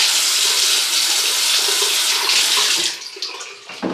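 Bathroom sink tap running steadily, turned off about two and a half seconds in, followed by a few short knocks and thuds.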